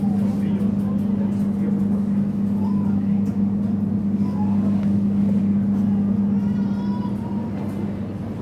ekholmen, supermarket - ekholmen, supermarket (2)
Linköping, Sweden